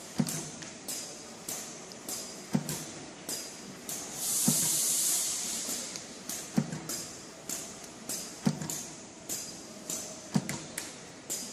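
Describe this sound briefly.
SAVEMA friction feeder and conveyor belt running with an SVM 32I thermal transfer printer printing on packaging bags.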